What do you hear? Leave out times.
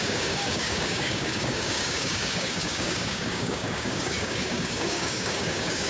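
Open freight wagons of a broad-gauge train rolling past close by.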